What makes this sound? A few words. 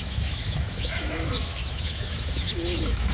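pigeon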